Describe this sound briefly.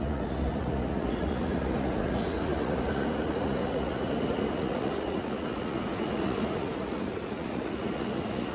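Five-car R160 subway train pulling into an underground station and slowing to a stop.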